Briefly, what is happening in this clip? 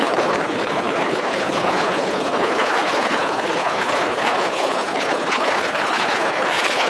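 Steady rush of wind and road noise on the microphone of a moving car at speed, with no engine note standing out.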